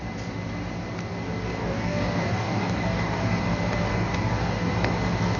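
A steady low mechanical hum that grows a little louder after about two seconds, with a few faint clicks, while tea concentrate is poured in a thin stream from a small steel pitcher onto ice in a glass of milk.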